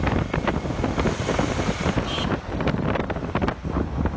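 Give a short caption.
Road noise and wind buffeting the microphone from a moving vehicle with the window open.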